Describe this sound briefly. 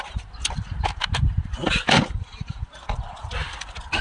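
Garden soil being rubbed by gloved hands through a wire-mesh sieve over a plastic pot.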